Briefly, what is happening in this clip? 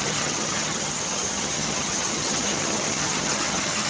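Torrential rain pouring down, a dense, steady hiss of heavy rain on trees and a flooded street.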